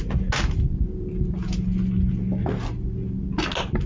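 Footsteps on a floor littered with debris: a few scattered crunches and clicks, a sharp one about half a second in and another near the end, over a faint low steady hum.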